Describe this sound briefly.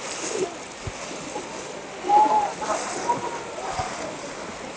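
A large crowd wading and splashing through shallow water while plunging bamboo polo fish traps, with a few distant shouts from the crowd.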